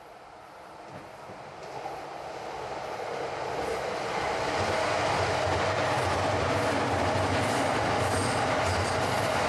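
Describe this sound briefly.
JR East Series E231-1000 electric commuter train passing.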